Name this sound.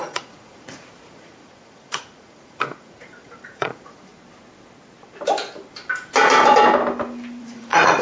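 measuring cup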